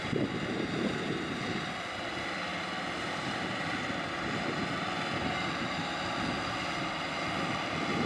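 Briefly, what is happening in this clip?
Farm tractor's diesel engine running hard, hauling a trailer loaded with rice sacks out of a muddy paddy field.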